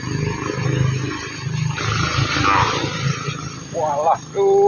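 Steady high buzz of an insect chorus, with a brief splashing rush about halfway through as a small fish is pulled from the river. Near the end a man calls out in a rising, then drawn-out voice.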